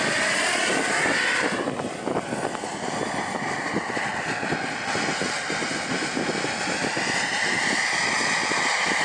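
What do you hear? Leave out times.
JetCat PHT3 model turboshaft turbine whining as it powers a radio-controlled helicopter in flight, with the rotor's rushing chop underneath.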